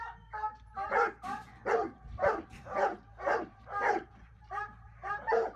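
Walker coonhound barking repeatedly at a live raccoon held in a cage, a steady string of short barks at about two a second, the hound baying at its quarry in training.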